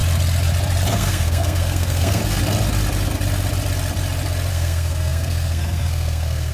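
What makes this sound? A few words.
V6 engine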